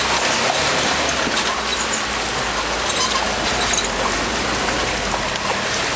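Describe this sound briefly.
An off-road 4x4's engine running steadily under load as the truck crawls over muddy, rutted ground, with a constant low rumble and the noise of the tyres working through the mud.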